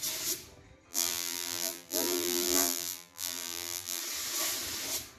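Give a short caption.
Compressed-air gravity-feed spray gun hissing in four bursts as the trigger is pulled and let go, spraying a clear gloss lacquer finish coat.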